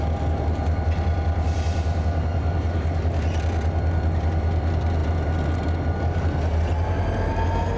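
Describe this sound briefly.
Diesel-hauled Amtrak passenger train passing close by: the locomotive's engine drone comes first.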